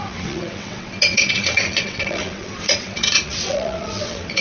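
A steel spoon clinking lightly against steel dishes about half a dozen times while ghee is spooned into flour, with short separate clicks.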